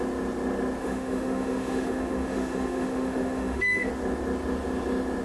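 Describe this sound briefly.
Hamilton Beach microwave oven humming steadily as it runs.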